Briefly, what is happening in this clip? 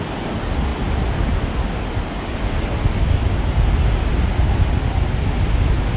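Sea surf washing on a beach, a steady wash of noise.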